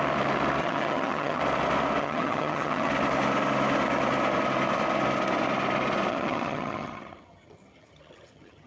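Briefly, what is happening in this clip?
Jungfraubahn electric rack-railway train running past.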